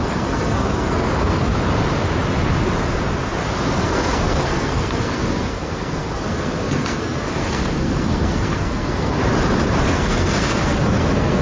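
Ocean surf breaking on a beach, swelling and easing, loudest about nine and a half seconds in, with wind rumbling on the microphone.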